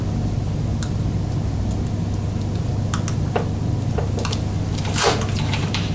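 Small plastic clicks and taps from handling an engine-oil bottle while oil is poured into a lawn mower's oil filler neck, with one sharper click about four and a half seconds in, over a steady low hum.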